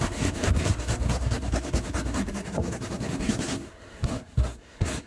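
Stiff plastic-bristled hand brush scrubbing quickly back and forth over car carpet, working out embedded dog hair. It makes a fast rasping rub, and near the end it slows to a few separate strokes.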